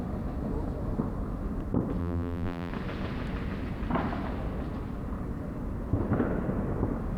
listening out to the bon fires at open and closed attic window